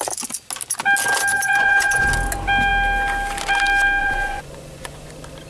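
Keys jangling and clicks at the start. Then a car's dashboard chime sounds in three long tones while the engine is started with the push-button about one and a half seconds in. The engine settles to a quiet steady idle once the chime stops.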